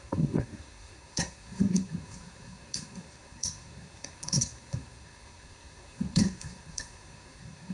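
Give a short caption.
Lock-picking tools clicking and tapping in a Potent 5-pin dimple-profile padlock as it is picked open: scattered light clicks.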